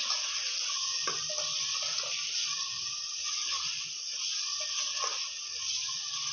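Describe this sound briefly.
Chopped tomatoes, chillies and spice masala sizzling in a metal handi as a metal spoon stirs them, scraping and clinking against the pot now and then.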